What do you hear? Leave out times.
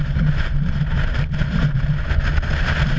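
Wind buffeting a GoPro's microphone on an exposed ridge, a loud, steady low rumble that swells and dips, with occasional short knocks.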